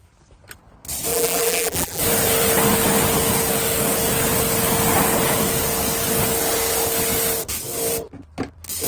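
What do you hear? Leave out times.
Bristle wheel brush rubbing and scrubbing over a foamed alloy wheel and tire in two short spells.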